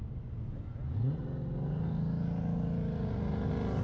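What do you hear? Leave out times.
Performance car engine revving hard under acceleration, its pitch climbing and dropping in several steps as it shifts.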